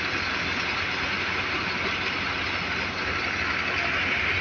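Pearl millet (bajra) threshing machine running steadily, with the steady hum of its driving engine.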